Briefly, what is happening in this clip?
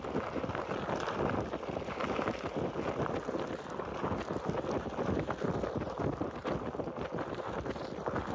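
Onewheel Pint X electric board's tyre rolling along a dirt and gravel trail: a steady, noisy rumble.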